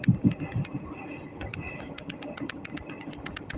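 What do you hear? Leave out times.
Running noise inside an Indian Railways ICF passenger coach in motion. A steady rumble is broken by many quick, irregular sharp clicks and rattles from the coach and its fittings.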